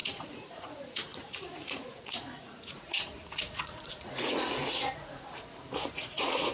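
Close-miked eating of curry and rice by hand: wet lip smacks and chewing clicks, with two longer, louder wet sucking sounds about four and a half and six and a half seconds in.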